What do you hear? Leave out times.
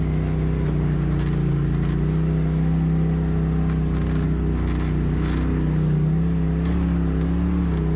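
Polaris RZR Turbo S side-by-side's turbocharged twin-cylinder engine running, its pitch rising and falling with the throttle as it crawls through mud and ruts. Short scrapes and rustles come through again and again over it.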